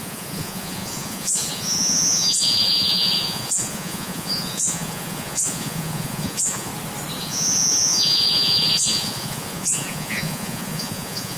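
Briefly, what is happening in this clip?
Small birds chirping: scattered short high chirps.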